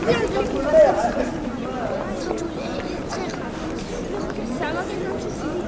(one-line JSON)
{"title": "L'Hocaille, Ottignies-Louvain-la-Neuve, Belgique - Following children", "date": "2016-03-18 12:40:00", "description": "Following children, crossing the city during the lunch time.", "latitude": "50.67", "longitude": "4.61", "altitude": "121", "timezone": "Europe/Brussels"}